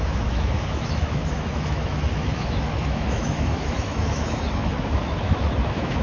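Steady outdoor ambience: an even low rumble and hiss.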